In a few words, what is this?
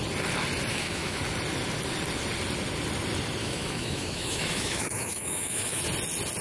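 hiss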